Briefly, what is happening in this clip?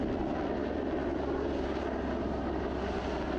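AgustaWestland AW101 (SH-101A) helicopter flying past: steady, loud rotor and turbine noise from its three turboshaft engines.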